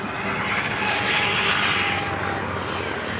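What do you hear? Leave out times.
Road noise from a moving vehicle.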